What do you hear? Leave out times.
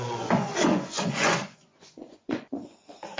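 A table-mounted wood router running steadily.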